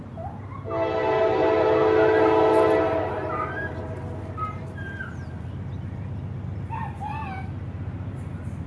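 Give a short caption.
Locomotive air horn of an approaching CSX freight train, sounded in two long blasts.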